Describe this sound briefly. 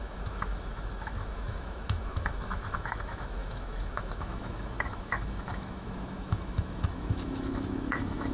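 Irregular light clicks and taps, a few sharper than the rest, over a faint low hum.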